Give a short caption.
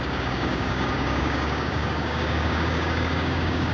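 Farm tractor's diesel engine running while driving, heard from aboard.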